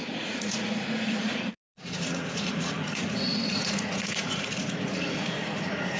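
Kitchen knife cutting vegetables on a wooden chopping board: scattered light knocks and clicks with the rustle of cabbage and leafy greens being handled, over a low steady hum. The sound cuts out for a moment about one and a half seconds in.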